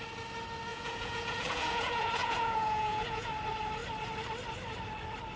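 Feilun FT011 electric RC speedboat's brushless motor whining at speed as the boat carves across the water. The high-pitched buzz swells about one and a half seconds in, then eases off, over the hiss of its spray.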